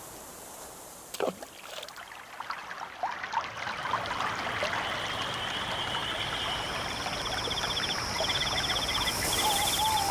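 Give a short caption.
Outdoor ambience of a stream of running water.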